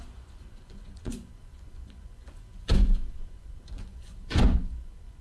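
Sealed trading card boxes being set down and stacked on a table: four dull thumps, the loudest about two and a half seconds in.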